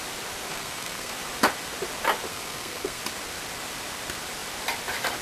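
A few scattered light taps and clicks of tools being handled and set down on a wooden workbench, the sharpest about one and a half seconds in, over a steady background hiss.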